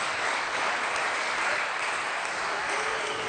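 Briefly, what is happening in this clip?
Busy badminton hall between rallies: a steady din of chatter and play from the neighbouring courts, with no clear shuttle hits.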